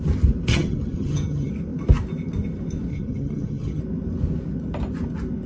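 A flour and mashed-avocado mixture being mixed by hand in a stainless steel bowl: soft rubbing and scraping with a few light clinks of the bowl, the sharpest about one and a half seconds in.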